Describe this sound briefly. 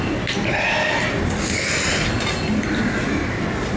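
Bare hand mixing pomelo pulp on a steel plate: soft squishing and rustling of the fruit segments, with a few light clicks of fingers against the plate.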